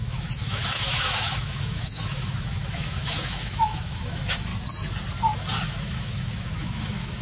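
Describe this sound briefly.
Macaques clambering through a tree, shaking and rustling the leaves and branches in sharp bursts.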